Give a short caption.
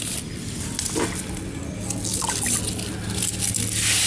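A stiff hand brush scrubbing wet pink paste across the packed ends of a bundle of firecracker tubes.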